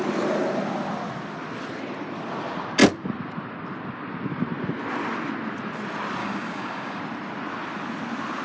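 A hatchback tailgate slammed shut once, a single loud bang about two and a half seconds in. It is followed by a few light clicks over steady background noise.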